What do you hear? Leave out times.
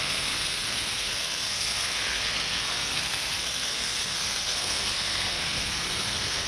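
Heavy rain pouring steadily onto a wet road, an even hiss.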